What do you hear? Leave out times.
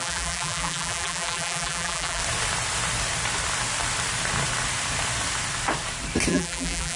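Steady soft sizzling from a hot nonstick pan as parboiled basmati rice is tipped in on top of the sauce.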